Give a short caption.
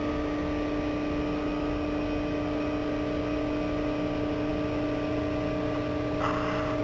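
Steady electrical hum of an aquarium pump, several fixed tones over a low rumble, unchanging throughout.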